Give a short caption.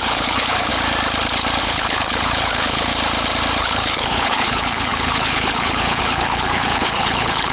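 Open-source LifeTrac tractor's engine running steadily while powering its hydraulic rototiller through grassy ground.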